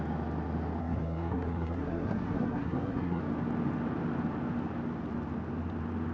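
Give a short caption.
Steady low engine drone with a deep, even hum, as of motor vehicles running.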